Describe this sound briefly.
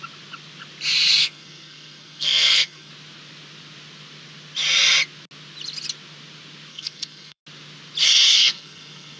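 Barn owls in a nest box.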